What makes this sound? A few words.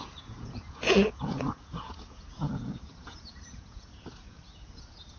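dog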